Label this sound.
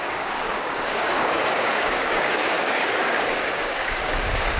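waves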